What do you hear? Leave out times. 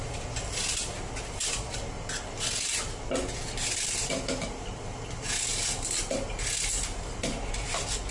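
Handling noises.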